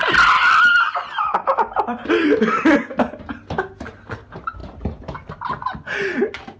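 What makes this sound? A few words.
laughter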